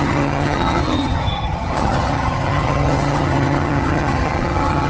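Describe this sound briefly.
A Yamaha 155 cc single-cylinder motorcycle engine at high revs through a loud aftermarket Akrapovic exhaust.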